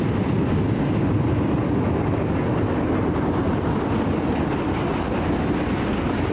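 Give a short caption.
Union Pacific double-stack intermodal freight train's cars rolling past: a steady loud rumble and clatter of steel wheels on the rails.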